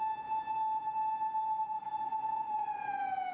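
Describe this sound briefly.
Emergency vehicle siren wailing.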